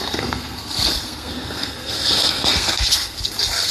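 Rustling and scraping close to the microphone, broken by a few soft knocks, the sharpest a little before three seconds in. This is handling noise as the camera is moved and rubbed against nearby surfaces.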